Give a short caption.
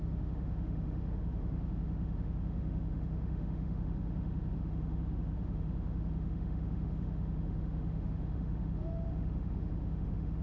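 A vehicle driving at a steady pace: a constant drone of engine and road noise with a strong low hum.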